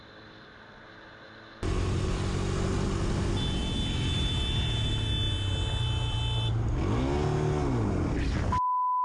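Helmet-camera ride: a quieter stretch of motorcycle wind and road noise, then, after a sudden cut, a quad bike's engine running loud with road noise. A high steady tone sounds for about three seconds, and the engine revs up and back down. Near the end a censor bleep replaces the sound.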